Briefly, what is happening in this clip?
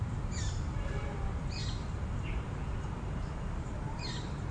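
Wild birds chirping.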